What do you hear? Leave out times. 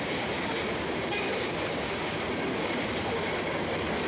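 Steel-wheeled covered hopper cars of a freight grain train rolling past on the rail, a loud, steady noise of wheels on track.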